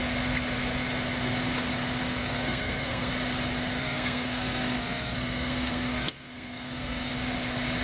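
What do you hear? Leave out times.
Steady machine hiss with a constant low hum underneath, as from a blower or motor running.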